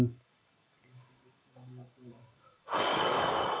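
A man's voice trails off on a word, followed by faint low murmuring, then a loud breath blown out into a close microphone lasting about a second near the end.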